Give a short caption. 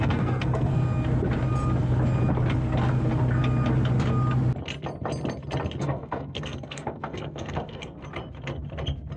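Dump truck's diesel engine idling steadily.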